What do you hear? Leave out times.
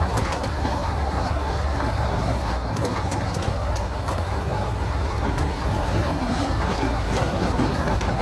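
KrAZ 6x6 army truck's diesel engine running steadily under load while towing a crawler tractor.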